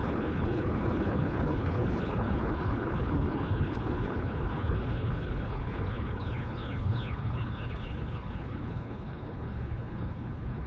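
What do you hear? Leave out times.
Melbourne B2 class articulated electric tram running past and drawing away along its track, a steady rumble that slowly fades.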